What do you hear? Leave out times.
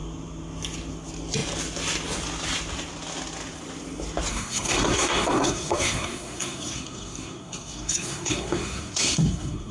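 Photocopier humming steadily while it is operated.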